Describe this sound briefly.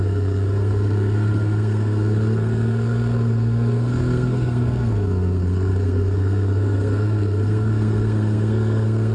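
Cat 627 scraper's diesel engine running under load, heard from inside the cab.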